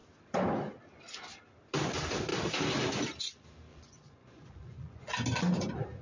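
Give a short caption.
Scrap being unloaded from a van and thrown onto a scrap pile, clattering and crashing.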